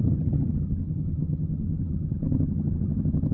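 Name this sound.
motorcycle engine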